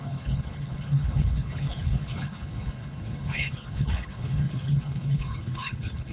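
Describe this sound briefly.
A vehicle's engine running with a continuous low, uneven rumble, with brief faint voices over it now and then.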